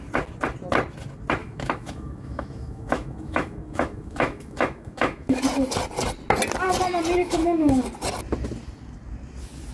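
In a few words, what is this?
knife chopping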